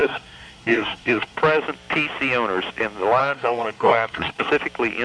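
Speech: men talking in conversation on an old recording, with a faint steady hum beneath.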